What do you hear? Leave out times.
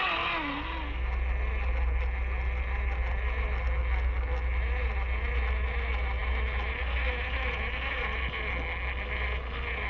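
Electric motor and gearbox of a WPL C44KM RC Toyota FJ45 crawler whining steadily as it crawls over dirt and gravel.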